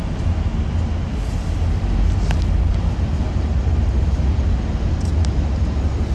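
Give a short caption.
Steady low road and engine rumble heard inside a car's cabin as it drives on a freeway, with a few faint clicks.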